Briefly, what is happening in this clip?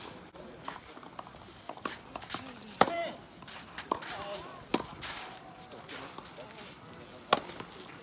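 Tennis ball struck by rackets during a rally.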